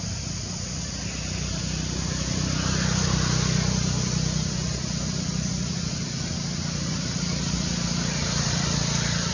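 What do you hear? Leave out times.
Steady low motor-vehicle engine hum over a background hiss.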